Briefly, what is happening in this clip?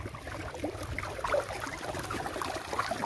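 Small wind-driven ripples lapping against a rocky lakeshore, making a steady wash of water with irregular little slaps and gurgles.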